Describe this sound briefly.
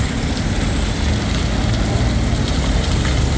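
Night-time traffic ambience of a busy city square: a steady rumble of cars and buses that swells as vehicles pass, mixed with the splash of a fountain's water jet falling into its stone basin.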